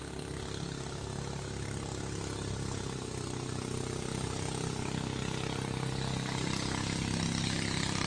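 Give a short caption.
A small engine running steadily, its pitch drifting slightly, over a steady hiss.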